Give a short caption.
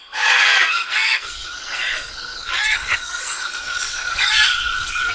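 Jungle soundscape of many birds calling.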